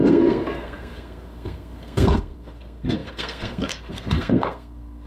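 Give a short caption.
Wooden box newel post being worked down over its inner blocking: irregular knocks, scrapes and thumps.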